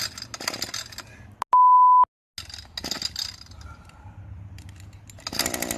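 A censor bleep, one loud steady beep about one and a half seconds in, lasting half a second and then cut to dead silence. Around it come clicks and rattles from pulls on the recoil starter cord of a Shindaiwa M262 two-stroke multi-tool.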